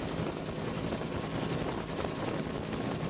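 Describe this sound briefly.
Bell UH-1 "Huey" helicopter in flight, heard from inside the cabin at the open door: the two-blade main rotor and turboshaft engine running steadily and loudly.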